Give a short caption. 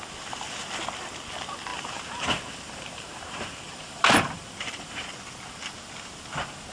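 Slam doors on a slam-door suburban electric train being banged shut at a stop.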